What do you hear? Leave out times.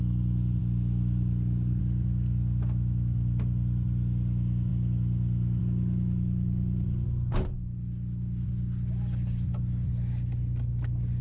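Nissan Skyline R34 GT-R's RB26DETT straight-six idling steadily through a custom 3-inch exhaust, holding one even note with no revving.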